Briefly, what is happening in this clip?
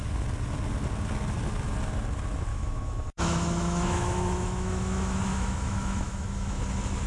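Motor vehicle engine running under a heavy low rumble while driving, its pitch drifting slowly up and down.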